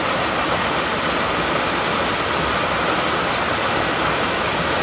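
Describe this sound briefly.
Mountain stream water rushing steadily down a small slide waterfall over a sloping rock slab and through a little cascade between boulders.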